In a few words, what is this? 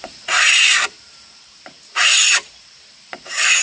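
scraping tool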